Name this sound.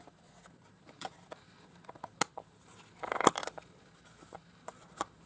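fabric shaver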